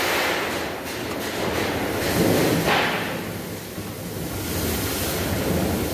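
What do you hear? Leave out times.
CNC steel-plate cutting machine running through a cut, a loud steady hiss and rumble that dips briefly a few times.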